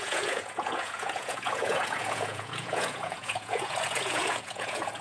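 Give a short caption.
Water splashing and dripping as dark clothes are hand-washed in a plastic basin of soapy water: dunked, lifted and squeezed, with water running off the cloth and hands.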